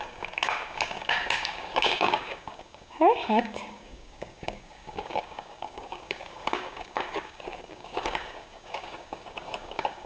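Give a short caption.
Clear plastic blister packaging crinkling and crackling as a toy figure and its small accessories are worked out of a cardboard box, with scattered sharp clicks and taps.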